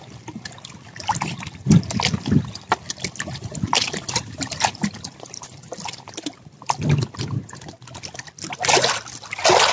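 Small waves lapping and splashing at the lake's edge in short, irregular splashes.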